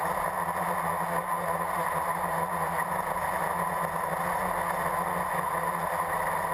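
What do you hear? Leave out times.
Blade 350 QX quadcopter's four brushless motors and propellers spooling up.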